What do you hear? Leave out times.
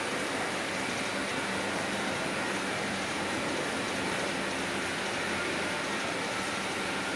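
Steady, loud din of a machine shop floor, with many gear-cutting machines running at once and a faint steady hum among the noise.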